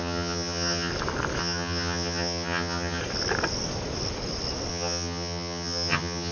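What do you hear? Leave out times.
Steady, high-pitched insect chorus in a forest, with faint scattered clicks.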